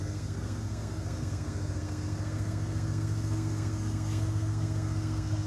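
An engine running steadily, a low even hum. Near the end there is a brief rustle of the phone being handled.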